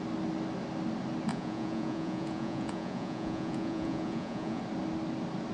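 Desktop PC cooling fans running at full speed: a steady rush of air with a steady low hum. A few faint clicks are heard during it.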